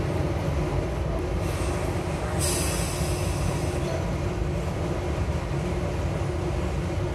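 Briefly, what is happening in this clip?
SEPTA Broad Street Line subway train standing at a station, its equipment giving a steady hum.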